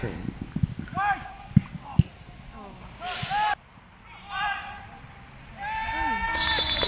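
Shouts across an outdoor football pitch: several short, high-pitched calls, then a longer held shout near the end that drops in pitch, with a few faint knocks of the ball.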